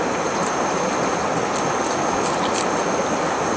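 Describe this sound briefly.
Steady rush of flowing river water with a continuous high insect drone over it, and a few brief sharp clicks scattered through.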